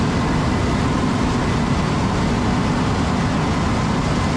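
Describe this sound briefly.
Large harvest machinery running steadily: a constant, loud engine-and-machine drone with several steady whining tones and no change in pace.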